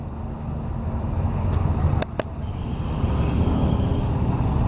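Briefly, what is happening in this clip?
Engine rumble and road noise from a vehicle in slow-moving city traffic.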